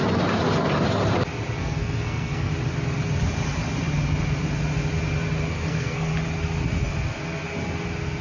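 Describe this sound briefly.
Workshop machinery running, in separate cut-together stretches.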